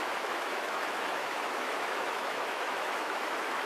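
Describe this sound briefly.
Steady rush of a mountain stream cascading over rocks.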